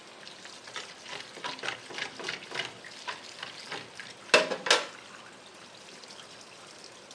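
Tap water running into a stainless steel sink while hands rinse and scrub a gutted arakabu (marbled rockfish), a steady hiss with many small wet splashes and rubbing strokes. About four and a half seconds in come two sharp knocks, a third of a second apart.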